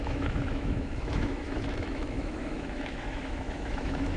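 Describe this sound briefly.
Wind buffeting the microphone over the steady rumble and rattle of a mountain bike riding down a trail, with scattered knocks from bumps.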